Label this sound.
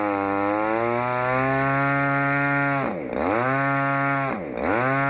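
model aircraft engine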